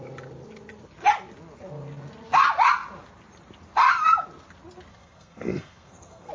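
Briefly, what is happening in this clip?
Raccoons squabbling over food, snarling and growling at each other.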